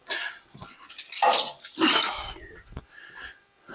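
Engine wiring harness being set down on the floor: two short rustles with a light clatter of plastic connectors, about a second and a half and one and a half seconds in.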